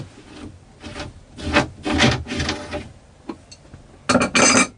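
Scraping and rubbing from hands and tools working on a yacht's cable steering gear, in several short bursts, the loudest near the end.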